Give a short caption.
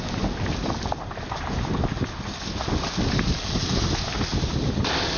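Wind buffeting the microphone.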